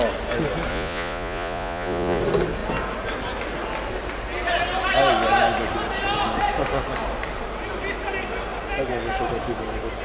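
Field-level sound of a football match: players shouting and calling to each other on the pitch, loudest about four and a half seconds in, with a sharp ball kick just after the start.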